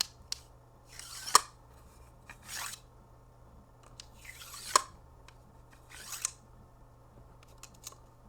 Sound effects > Objects / House appliances
FOLYProp-Blue Snowball Microphone Chopsticks Case, Slide, Open, Close Nicholas Judy TDC
A chopstick case sliding open and closed.
chopstick, Blue-Snowball, case, slide, close, Blue-brand, open, foley